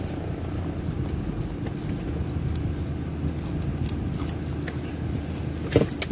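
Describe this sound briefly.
Steady low hum with a few short, sharp clicks and scrapes from handling and eating pepperoni pizza out of a cardboard box.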